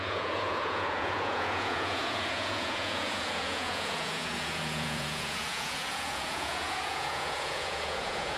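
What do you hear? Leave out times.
Canadair twin-engine firefighting water bomber passing low overhead, its engines loud throughout.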